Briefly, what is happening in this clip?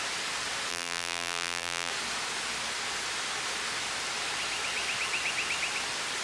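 Steady rushing of a waterfall.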